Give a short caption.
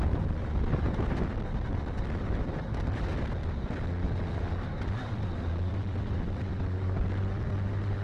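BMW K1200R Sport's inline-four engine running at steady road speed, with wind rushing over the microphone.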